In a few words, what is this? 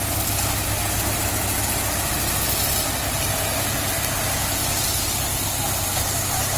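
crane engine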